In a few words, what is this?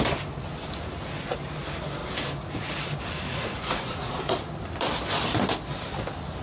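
cardboard box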